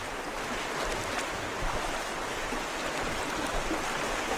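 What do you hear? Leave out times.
Fast, riffled river water rushing steadily around a drift boat being rowed, with a few short knocks.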